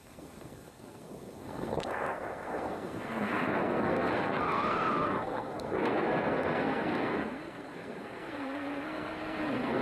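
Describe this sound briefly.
Snowboard sliding and carving across wind-rippled snow.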